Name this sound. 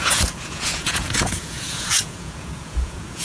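book pages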